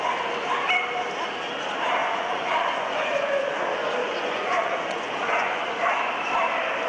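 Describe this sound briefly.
Dogs yipping and whining over the chatter of a crowd, a steady, busy din with no single sound standing out.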